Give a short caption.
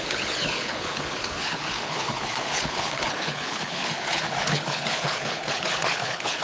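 Boston Dynamics legged robots walking.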